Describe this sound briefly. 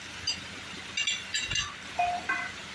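Steel lifting chains and hooks clinking and rattling against each other in a series of short, ringing metallic clinks as a heavy steel part is rigged for lifting.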